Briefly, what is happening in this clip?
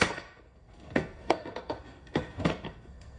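Plastic push-pin clips of a 2011 Cadillac STS door trim panel popping loose as the panel is pried and pulled away from the door, with knocks of the panel against the door. A string of sharp snaps and knocks.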